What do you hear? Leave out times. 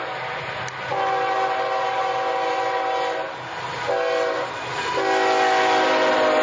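Approaching locomotive's multi-note air horn sounding the grade-crossing signal: two long blasts, one short, and a final long one, over the rumble of the oncoming train.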